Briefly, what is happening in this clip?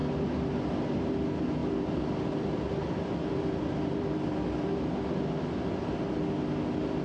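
RENFE class 446/447 electric commuter trains moving through the station.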